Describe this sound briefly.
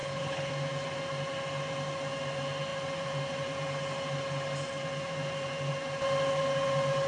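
Metal lathe spinning up.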